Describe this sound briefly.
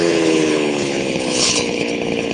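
Small two-stroke engine of a handheld power tool running at high revs, its pitch wavering under load as it cuts.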